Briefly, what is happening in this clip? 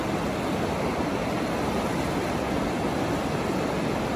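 Small sea waves washing over shallow sand at the shoreline, a steady, even hiss of surf with no distinct breaks.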